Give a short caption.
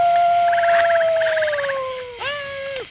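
Jackals howling.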